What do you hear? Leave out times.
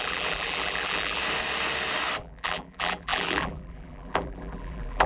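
Aerosol brake cleaner sprayed onto a new brake disc to wash off the factory coating.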